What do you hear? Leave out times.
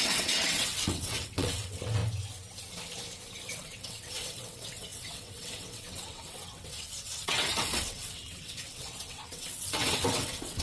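Cold water running from a kitchen tap into a stainless steel sink as steel spoons, a ladle and cups are rinsed by hand, with repeated clinks and clatters of utensils against each other and the sink.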